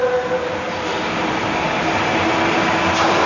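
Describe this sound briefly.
Sapporo subway 8000-series rubber-tyred train approaching through the tunnel, its rumble growing.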